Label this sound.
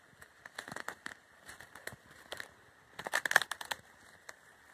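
footsteps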